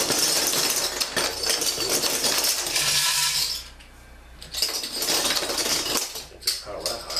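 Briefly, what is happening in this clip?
Metal bottle caps clattering as they are dropped into a wooden shadow box and land on the pile of caps behind its glass. Scattered clinks alternate with two long runs of dense clatter.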